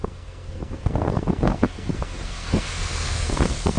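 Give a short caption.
Wind buffeting the microphone of a camera riding on a bicycle, with a steady low rumble and irregular knocks and rattles as the bike rolls over paving stones.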